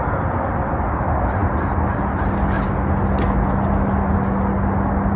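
Steady outdoor background rumble with a low steady hum that comes in about one and a half seconds in, and a short run of four or five faint bird calls about one and a half seconds in.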